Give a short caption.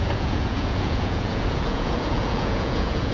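A freight train of tank wagons, hauled by a ChME3 diesel-electric shunting locomotive, rolling past on the rails: a loud, continuous rumble of wheels and running gear.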